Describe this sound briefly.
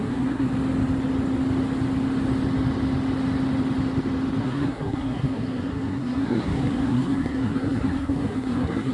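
Diesel engine of a truck-mounted concrete boom pump running at steady, raised revs to drive the pump.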